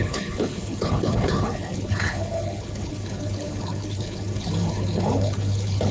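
Sliced onions frying in hot oil in an aluminium pot: a steady sizzle, with a metal spatula scraping and knocking against the pot during the first couple of seconds.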